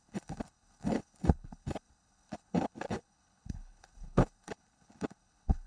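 Short dull knocks heard underwater through a waterproof camera housing, in three pairs about two seconds apart, the first and last pairs loudest.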